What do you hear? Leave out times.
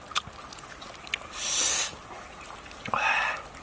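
Close-up eating sounds: many small wet mouth and finger clicks.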